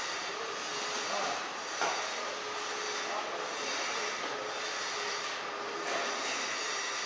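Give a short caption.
Steady background hiss with faint voices now and then.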